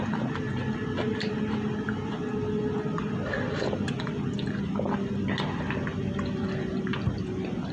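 Close-up eating sounds: chewing and slurping noodle soup, with short light clicks of a spoon and wooden chopsticks against the bowl, over a steady low hum.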